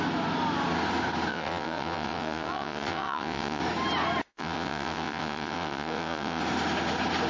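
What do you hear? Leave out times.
Fire engine's diesel engine running steadily at raised revs to drive its pump.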